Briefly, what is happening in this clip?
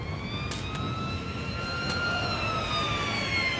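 Automatic gunfire in about five long bursts.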